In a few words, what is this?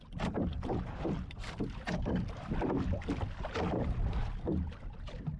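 water on hull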